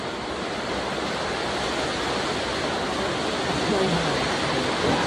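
Heavy rain, a steady hiss loud enough to drown out speech.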